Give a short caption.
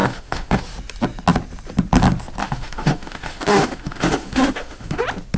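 A PVC D-ring patch being rubbed and pressed down by hand onto an inflatable paddle board to bond it with rubber cement. Quick repeated rubbing strokes.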